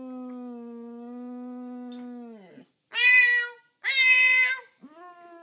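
Boxer dog howling in one long, steady note that drops and breaks off about two and a half seconds in. Then come two loud, high meowing sounds, each under a second, and the dog starts howling again near the end.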